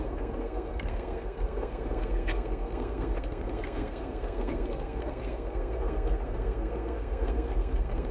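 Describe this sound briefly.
A 4x4 crawling along a rocky gravel track, heard from inside the cab: a steady engine and tyre drone with a low rumble, and a few sharp clicks and ticks from stones under the tyres.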